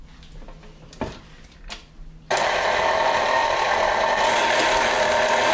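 KitchenAid Artisan tilt-head stand mixer switched on about two and a half seconds in, its motor running steadily as the flat beater mixes flour into creamed butter and sugar for a shortbread crust. A few light knocks come before it starts.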